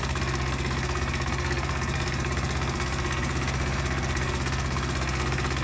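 Small engine mounted inside a wooden boat, running steadily and driving the boat at speed, with a rapid, even beat.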